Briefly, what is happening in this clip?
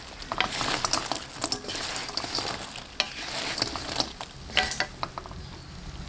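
Two wooden spatulas tossing fried banana rolls in a wok of bubbling brown-sugar syrup. There is irregular scraping and knocking of wood on the pan over a sizzle of the hot syrup.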